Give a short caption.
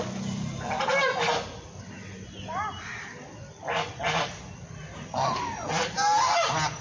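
Domestic white geese honking.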